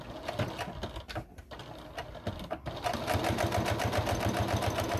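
Domestic electric sewing machine stitching through cotton fabric: slow, uneven stitches for the first few seconds, then running steadily at speed, a rapid even patter of needle strokes from about three seconds in.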